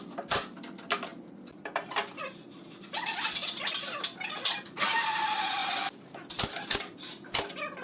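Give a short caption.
Pneumatic nail gun firing nails into pine boards: a long run of sharp shots, some in quick succession.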